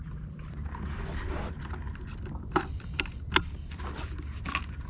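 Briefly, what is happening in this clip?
Kayak paddling: water splashing and dripping from the paddle blades, with sharp knocks now and then, over a low steady rumble.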